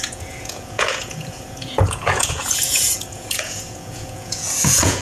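A handful of short, sharp clicks and light knocks of plastic, spread about a second apart, as macaroni salad is scooped from a plastic basin into a black plastic takeaway container.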